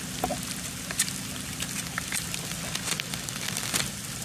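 Scandi-ground carving knife cutting into a wooden stick: a series of short, sharp clicks and snaps as the blade bites and shavings come away, about six in four seconds, the sharpest near the end. A faint steady low hum underlies them.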